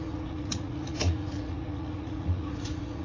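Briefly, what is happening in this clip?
A steady low hum with about five faint, sharp clicks scattered through it.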